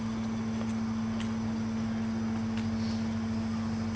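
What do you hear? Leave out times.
Canal boat's engine running with a steady hum, plus a few faint ticks.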